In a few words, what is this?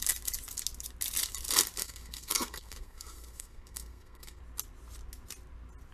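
card pack wrapper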